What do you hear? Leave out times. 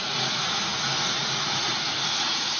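Steam locomotive, SECR O1 class 0-6-0 No. 65, venting steam from low at its front end.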